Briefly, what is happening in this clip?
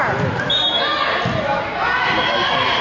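A volleyball rally in an echoing hardwood-floored gym: players shouting calls, a few sharp smacks of the ball being hit, and brief high squeaks of sneakers on the court floor.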